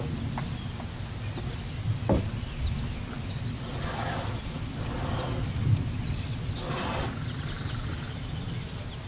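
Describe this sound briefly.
Wooden rafter knocking against the timber wall frame as it is lifted and set into place: a few sharp knocks.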